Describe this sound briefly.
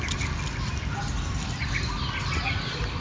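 Outdoor background of small birds chirping and a chicken clucking, over a steady low rumble.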